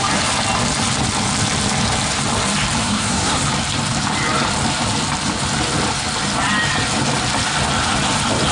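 Chicken pieces boiling in a stainless steel pot of water, a steady, quiet bubbling.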